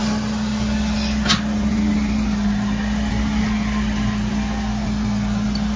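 Caterpillar tracked excavator running steadily while it digs, a constant engine drone with a steady low hum. One short sharp knock about one and a half seconds in.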